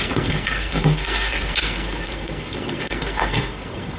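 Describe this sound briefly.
Hands kneading and pressing glittery pink slime mixed with beads and sequins in a glass baking dish: uneven wet squishes, crackles and small clicks.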